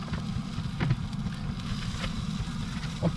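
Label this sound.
spatula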